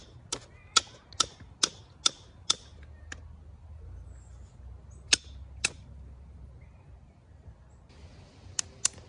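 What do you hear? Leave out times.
Antler billet tapping the edge of a chert flake.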